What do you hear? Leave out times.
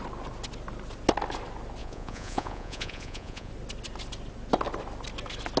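Tennis rally on a hard court.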